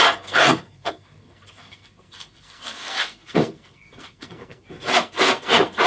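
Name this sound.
drill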